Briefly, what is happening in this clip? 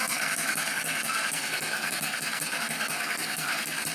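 Bob Shores-designed 'Little Angel' model hit-and-miss engine, half-inch bore, running steadily as a fast, even run of firing strokes. Its governor is not connected, so it fires continuously with no hit-and-miss cycling.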